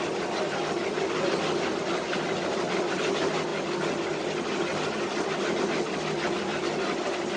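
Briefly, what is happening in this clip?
Engine-driven concrete mixer running steadily.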